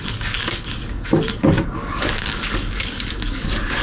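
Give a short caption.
A screwdriver working a wedge in under a window frame to raise one side: scattered scraping and light clicks.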